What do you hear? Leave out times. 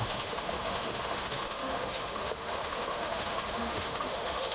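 KitchenAid stand mixer running steadily, its wire whisk beating a thick, creamy crab dip mixture in the steel bowl.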